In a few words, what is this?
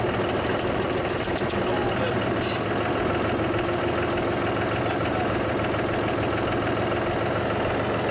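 engine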